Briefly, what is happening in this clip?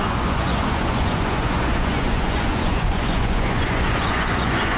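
Steady outdoor background noise with a low rumble, dotted with faint, short high chirps throughout.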